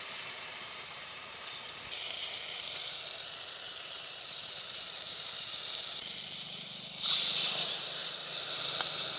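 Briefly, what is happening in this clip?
Kachur shak greens frying in a metal wok over a wood fire, with the clicks and scrapes of a metal spatula stirring them.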